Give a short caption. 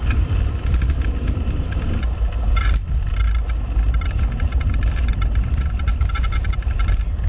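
Cessna 172P's four-cylinder Lycoming engine and propeller running steadily at low power as the plane rolls out after landing and turns off the runway. It is heard from inside the cabin as a loud, deep, even drone.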